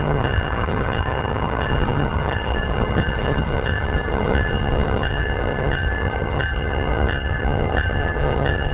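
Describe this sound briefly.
Diesel locomotives BNSF 3188 and BN 2740 running and rolling slowly past.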